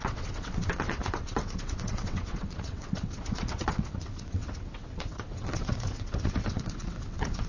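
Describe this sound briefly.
Hand-cleaning an engine's metal valve cover with a sponge and cloth: irregular small clicks and taps with soft rubbing and scuffing.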